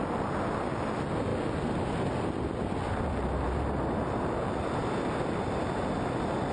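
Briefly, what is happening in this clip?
Steady rushing wind noise of air streaming over the onboard camera of a flying FPV Penguin model plane, with a faint steady high tone beneath it.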